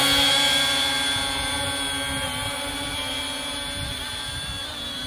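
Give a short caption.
Eachine E58 mini quadcopter's motors and propellers whining steadily in flight while carrying about 36 grams of coins, close to the most it can lift. The whine slowly fades as the drone climbs away.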